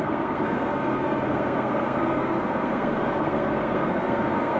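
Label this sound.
diesel train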